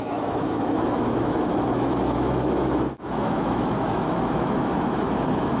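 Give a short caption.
A Class 142 Pacer diesel railbus at the platform.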